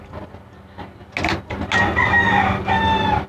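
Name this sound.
rooster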